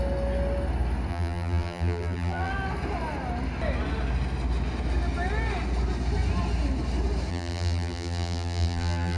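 Steady low rumble of a busy indoor exhibit hall, with young children's voices calling out briefly about two and a half and five and a half seconds in.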